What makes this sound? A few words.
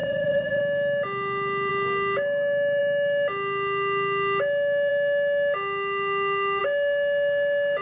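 crossing alarm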